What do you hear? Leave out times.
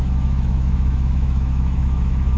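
A 2017 Porsche 911 Carrera S (991.2) twin-turbo 3.0-litre flat-six idling steadily with the sport exhaust switched on, heard from inside the cabin as a low, even hum.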